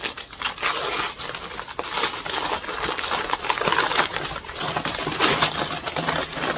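Paper wrapping crinkling and crumpling as it is pulled off a candlestick, a dense, continuous run of crackles.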